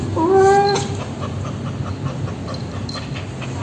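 Female cat in heat giving one drawn-out call, about a second long near the start, rising in pitch as it begins and then held steady.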